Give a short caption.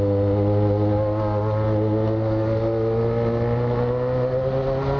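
Yamaha XJ6's inline-four engine running under way, its note rising and falling with the throttle.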